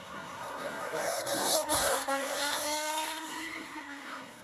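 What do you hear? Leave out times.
Car engine revving hard, pitch rising and falling as the car spins donuts, with tires squealing.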